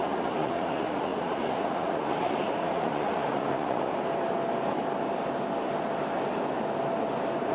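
Cabin noise of a moving Stockholm Metro C6 subway car: the steady rumble and rush of wheels and running gear, with a faint steady whine over it.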